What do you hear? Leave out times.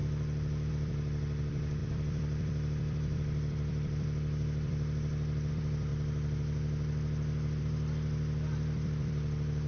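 2004 Nissan Fuga's VQ25DE 2.5-litre V6 idling steadily on a cold start, through a straight-pipe exhaust with the mufflers deleted and the catalytic converters kept.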